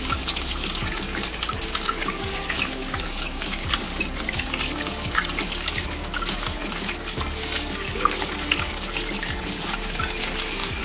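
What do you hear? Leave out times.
Water trickling and splashing steadily down a small homemade cement waterfall fountain, with many small drips and plinks.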